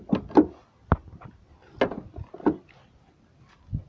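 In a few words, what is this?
car tailgate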